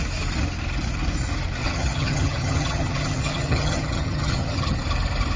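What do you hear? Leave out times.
Sonalika DI 47 RX tractor's three-cylinder diesel engine running steadily as it pulls a fully loaded soil trolley across the field.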